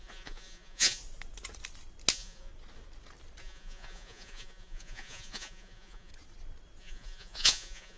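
Dry sticks and twigs clicking and cracking as they are handled and stacked onto a small, newly lit fire, with four loud sharp cracks among many lighter clicks.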